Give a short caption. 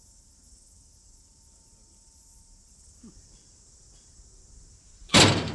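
Insects chirping steadily in a high, even drone.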